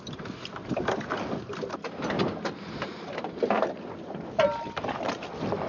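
Water lapping and sloshing around an inflatable dinghy against a sailboat's hull, with small knocks and bumps from handling and one short squeak about two-thirds through.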